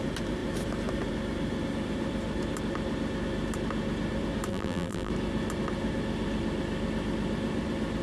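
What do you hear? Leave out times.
The 3.7-litre V6 of a 2007 Jeep Grand Cherokee idling steadily at just under 1,000 rpm, heard from inside the cabin.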